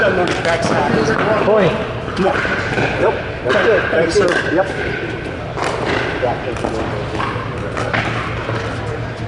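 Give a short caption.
Pickleball rally on a hard indoor court: paddles hitting the plastic ball in sharp pops at irregular intervals, with ball bounces, in a large hall. Voices and hits from neighbouring courts run underneath.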